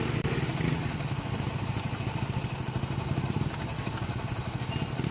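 Heavy truck engine running with a steady low rumble while it pulls a toppled, loaded dump truck upright with a cable.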